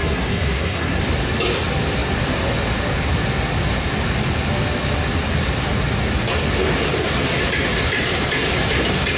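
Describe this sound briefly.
Stir-frying in a wok over a high gas flame: food sizzling while a metal ladle clanks and scrapes against the wok many times, over a steady low rush.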